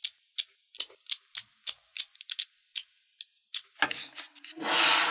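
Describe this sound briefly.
Small magnetic balls clicking sharply as they are snapped one at a time onto a cluster, a long irregular run of separate clicks.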